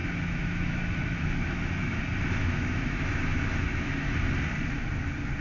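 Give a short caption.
A car driving steadily along a snow-packed road: engine hum mixed with tyre and road noise, with no sudden changes.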